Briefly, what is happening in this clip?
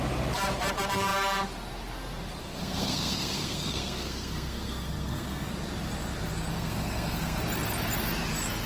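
Heavy trucks' diesel engines running as they pass on a mountain road.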